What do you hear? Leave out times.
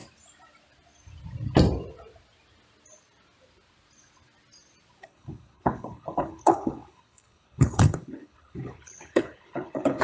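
Changan UNI-T's driver's door and bonnet being worked.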